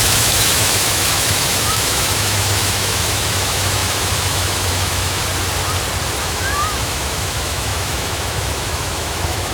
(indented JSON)
{
  "title": "Tempelhofer Feld, Berlin, Deutschland - early autumn, light wind",
  "date": "2018-10-03 16:50:00",
  "description": "place revisited, warm early autumn afternoon, light breeze in the poplars\n(Sony PCM D50, DPA4060)",
  "latitude": "52.48",
  "longitude": "13.40",
  "altitude": "42",
  "timezone": "Europe/Berlin"
}